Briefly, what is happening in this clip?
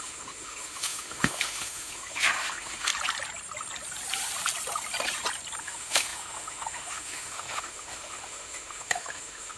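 Hands groping through shallow water and mud, making small irregular splashes and trickles.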